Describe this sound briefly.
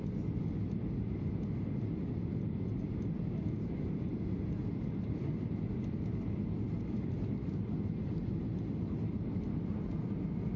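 Steady cabin noise of a Boeing 737-800 on final approach with its flaps extended: the CFM56-7B engines and the airflow, heard from a window seat over the wing. A faint steady whine runs over the low rumble.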